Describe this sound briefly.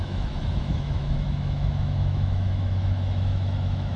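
Pilot boat's engines droning steadily as it runs past at speed, with a rushing noise underneath.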